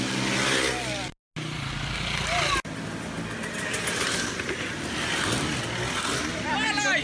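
A vehicle engine running close by as traffic passes, with people shouting and whooping; the sound cuts out for a moment about a second in.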